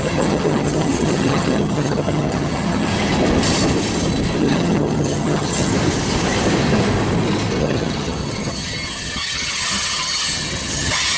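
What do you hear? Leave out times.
Canadian Pacific freight train rolling past: steel wheels running on the rails, with some wheel squeal and clacking over rail joints.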